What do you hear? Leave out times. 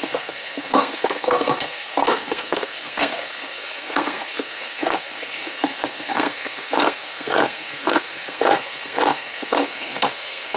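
Handheld crank can opener cutting around the top of a steel can: sharp clicks and short scrapes as the crank turns.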